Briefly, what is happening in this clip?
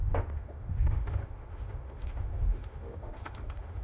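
Wind gusting on the microphone in irregular low rumbles, with scattered sharp clicks and knocks from handling a fish held in a metal lip grip.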